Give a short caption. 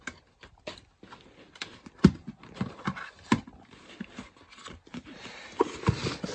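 A plastic VHS cassette and its cardboard sleeve being handled on a tabletop: scattered clicks and knocks of the plastic shell, with rustling and scraping as the tape is slid into the sleeve.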